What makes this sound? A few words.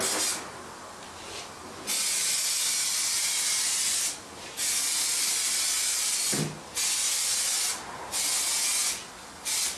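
spray can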